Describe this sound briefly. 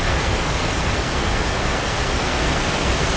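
Traffic driving through floodwater on a freeway.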